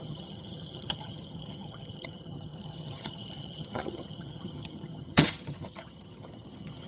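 Gill net being hauled hand over hand into a wooden boat, with scattered knocks and clatter against the hull; a sharp knock about five seconds in is the loudest. A steady high-pitched tone runs underneath.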